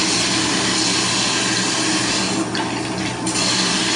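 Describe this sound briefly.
Tap water running steadily while hair is rinsed out under it, thinning briefly a few times.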